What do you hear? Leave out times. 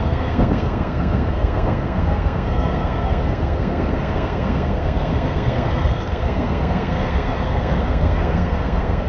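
Tobu 10030 series electric train running at speed between stations, a steady noise of wheels on rails and running gear, heard from inside the front car.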